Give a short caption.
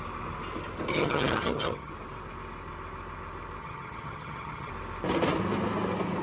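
Caterpillar D8R crawler bulldozer's diesel engine running while its steel tracks clank and clatter as it crawls off a lowboy trailer.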